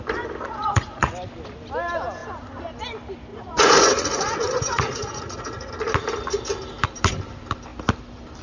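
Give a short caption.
A basketball bouncing on a hard court: sharp, irregularly spaced bounces, about ten in all.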